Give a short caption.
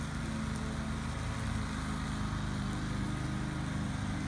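2003 Great Dane 52-inch stand-on mower's engine running steadily at full throttle while its blades cut through tall, thick grass, working hard under load.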